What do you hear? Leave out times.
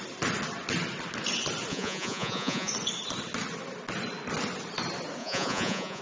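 Basketball bouncing on a gym court during play: irregular thuds, with a few short high squeaks of sneakers on the floor.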